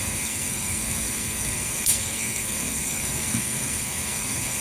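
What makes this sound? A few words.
lancet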